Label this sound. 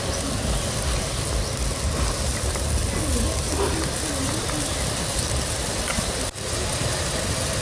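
boiling water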